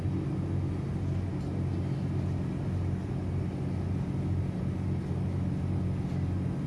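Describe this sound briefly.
Diesel multiple unit's underfloor engine and running gear heard from inside the carriage as the train pulls away from a station and gathers speed.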